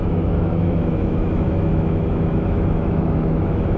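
Engine of a small white-plate motorcycle running at a steady pitch while riding, over wind and road noise.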